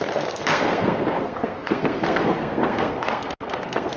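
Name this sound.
fireworks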